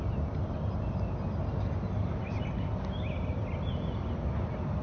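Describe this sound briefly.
Steady low outdoor rumble.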